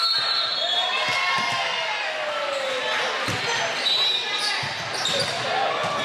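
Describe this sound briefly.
Volleyball rally in a reverberant gym: the ball being struck and bouncing, sneakers squeaking briefly on the court floor several times, and many voices of players and onlookers calling out and chattering throughout.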